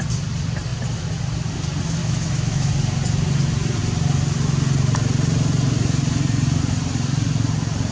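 A low engine rumble, likely from a motor vehicle, runs throughout, growing louder about halfway through and easing off near the end. A faint high hiss and a few small clicks sit above it.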